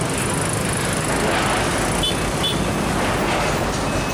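Diesel engine of a FAW tractor-trailer truck running as it moves slowly past, over steady roadway traffic noise, with a motorcycle passing near the end.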